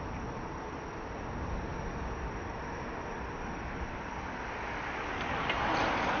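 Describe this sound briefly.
Outdoor city traffic noise.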